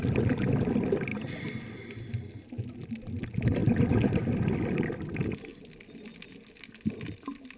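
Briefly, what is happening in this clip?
A scuba diver's exhaled bubbles rushing from the regulator past an underwater camera.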